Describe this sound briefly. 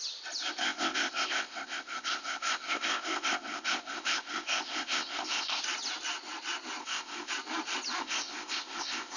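Hand saw cutting through wood in rapid, steady back-and-forth strokes.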